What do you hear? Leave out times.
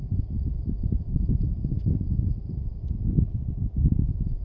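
Close handling noise from crocheting a small yarn bag: hands, hook and yarn working near the microphone make a low, irregular rumbling and rubbing with many small crackles.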